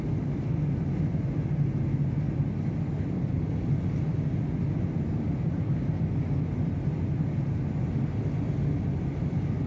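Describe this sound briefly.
Steady low engine rumble heard from aboard a moving boat, with wind and water noise over it.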